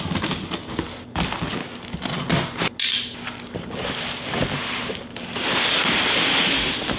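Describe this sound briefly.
Utility knife cutting through packing tape and a corrugated cardboard box: a few sharp clicks and crackles.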